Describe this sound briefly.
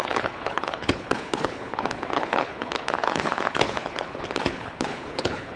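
Aerial firework shells bursting over a display, with a dense, near-continuous crackle of many sharp pops.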